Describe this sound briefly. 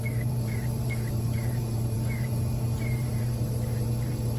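Crystal microdermabrasion machine's vacuum pump running with a steady low hum. Short high chirps come and go in clusters over it.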